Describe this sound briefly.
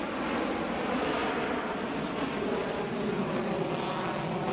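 Lockheed Martin F-22 Raptor's twin Pratt & Whitney F119 turbofan engines running at high power in afterburner during a flyby maneuver, with a sliding, sweeping tone as the jet moves past.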